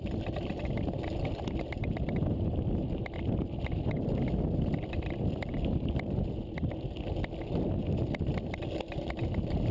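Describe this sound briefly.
Mountain bike riding down a loose, rocky gravel track: a steady, loud crunch and rattle of tyres and frame jolting over stones, with many small irregular knocks.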